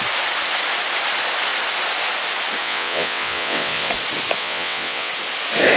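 Steady rushing of a waterfall, with a few faint knocks partway through and a brief louder rustle near the end.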